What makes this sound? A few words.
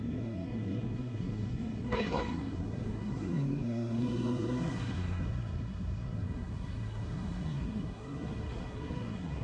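car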